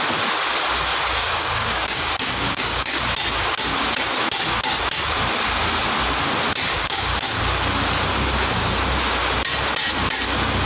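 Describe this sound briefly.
Sharp metal taps and clicks from a hand tool working at a Honda CBR's rear disc brake caliper.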